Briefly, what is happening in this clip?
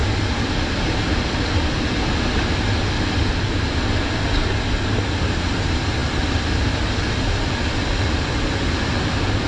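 Steady, loud drone inside the cargo hold of a C-130J Super Hercules in flight: the four Rolls-Royce AE 2100 turboprop engines and rushing air make a deep, constant hum under a wide hiss.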